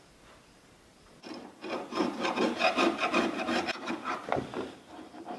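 Quick hand-scraping strokes on a fiberglass hardtop shell, taking off old contact adhesive softened by paint stripper. The scraping starts about one and a half seconds in and dies away near the end.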